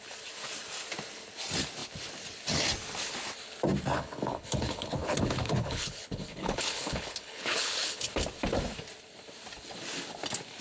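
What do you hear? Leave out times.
Irregular rustling, rubbing and knocking as objects are handled.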